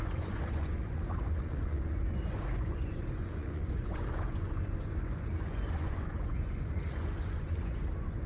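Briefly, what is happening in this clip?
Heavy rushing water, deep and churning with scattered splashes.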